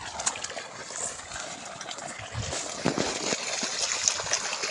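Irrigation water trickling along a furrow between sugarcane rows, a steady running sound with a few light knocks.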